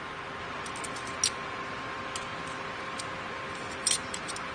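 Scattered light metallic clicks and clinks of a German Army stainless steel cutlery set, with the spoon, fork and can-opener holder knocking together as they are handled and fitted. The sharpest clicks come right at the start and about one and a half seconds in, over a steady faint hiss.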